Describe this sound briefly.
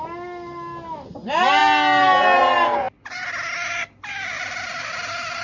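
Sheep and lambs bleating, several long bleats.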